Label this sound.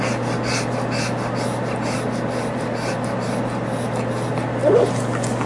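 dog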